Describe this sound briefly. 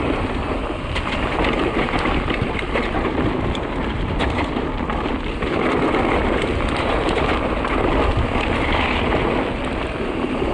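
Mountain bike riding down a wet trail: a continuous wash of tyre crackle and rattle with wind rumbling on the microphone.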